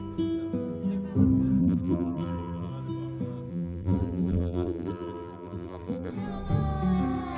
ambience at the opening of the exhibition THE TIME OF DISTANCE at Field gallery, a band played outside on the balkony, soccer training at the other side of the fence.